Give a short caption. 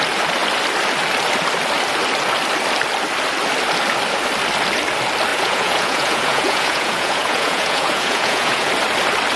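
Shallow rocky stream running and splashing over stones, a steady even rush of water.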